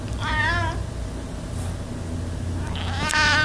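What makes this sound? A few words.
cat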